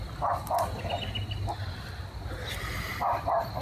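Two pairs of short, quick sniffs: a person smelling wisteria blossoms up close.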